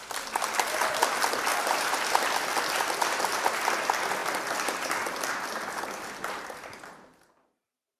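Audience applauding: dense clapping that tapers off and ends about seven seconds in.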